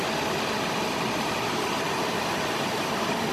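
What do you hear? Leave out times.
International DT466 7.6 L inline-six turbo diesel engine idling steadily, with a steady whine over the engine note.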